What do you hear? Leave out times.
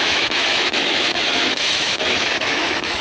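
Spirit box radio sweeping through stations.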